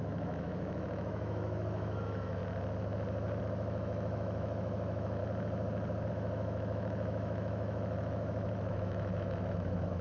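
Car engine idling steadily, then switched off near the end, its note sinking away as it stops.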